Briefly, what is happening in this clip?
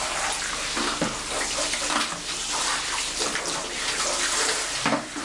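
Handheld salon shower head spraying water onto hair and into a backwash basin, a steady hiss with uneven splashes.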